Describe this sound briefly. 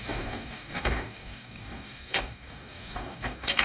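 A plastic spatula stirring cut flat beans in a little water in a nonstick pan: soft scraping and sloshing.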